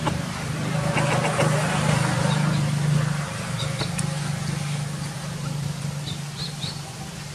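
Steady low hum of a running engine, with a quick run of clicks near the start and a few short high chirps later on.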